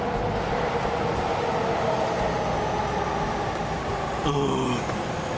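Steady running noise of a motor vehicle's engine close by on the street, a low rumble with a steady hum over it, starting abruptly just after the start.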